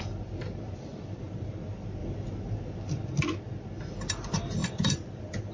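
Scattered light clicks and taps of small hard objects: two faint ones near the start, a pair about three seconds in, then a quick run of several louder ones around four and a half seconds in, over a faint steady low hum.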